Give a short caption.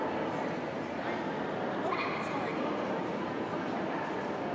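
A dog whining, with pitched cries that rise and fall at a few points, over the background chatter of people talking.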